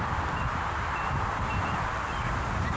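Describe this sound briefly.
Outdoor ambience of wind gusting on the microphone, a low uneven rumble, with faint short high chirps of birds scattered through it.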